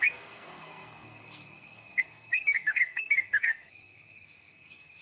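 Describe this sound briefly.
Yellow-vented bulbul (trucuk) singing loud, sharp whistled notes in two quick runs.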